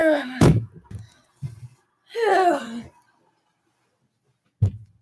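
A young woman's two wordless groans, each sliding down in pitch, as she sounds tired out. A sharp click follows the first groan, and a short thump comes near the end.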